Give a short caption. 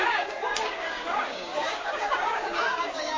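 Indistinct chatter of many people talking at once in a large chamber, with no single voice standing out.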